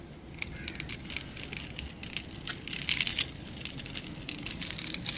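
Gritty crackling and clicking of a die-cast toy pickup truck's wheels rolling over rough concrete as it is pushed along by hand, louder in clusters about halfway through and near the end.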